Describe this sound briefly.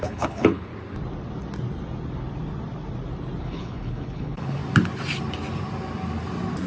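Cooking sounds at a small electric pot.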